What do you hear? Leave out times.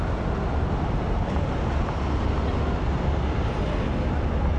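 Steady city street traffic noise: a continuous wash of passing vehicles with a strong low rumble and no distinct single events.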